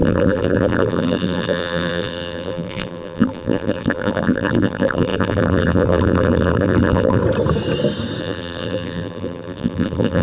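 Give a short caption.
A scuba diver breathing through a regulator underwater.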